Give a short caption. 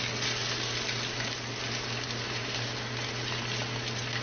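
Hot oil in a wok sizzling as a square block of food is laid into it with chopsticks.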